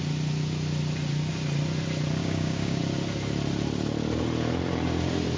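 An engine running with a steady low hum, growing louder about four seconds in and easing off near the end.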